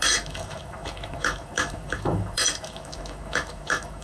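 Irregular taps and clicks of a kitchen utensil against a dish as soft roasted eggplant is mashed and chopped fine, two of the strikes ringing briefly like metal on a plate.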